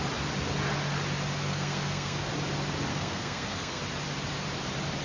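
Steady hiss of water spraying from a self-serve car wash's high-pressure wand, with a steady low machine hum underneath.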